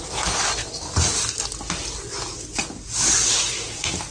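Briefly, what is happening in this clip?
A hand mixing flour into a soft yeasted dough in a stainless steel bowl: irregular rubbing and squishing, with a few sharper knocks against the metal bowl.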